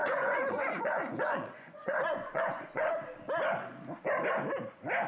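A medium-sized black-and-tan dog barking over and over, about two barks a second, excited for food held above it.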